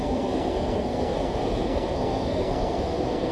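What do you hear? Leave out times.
Electric train running on the rails.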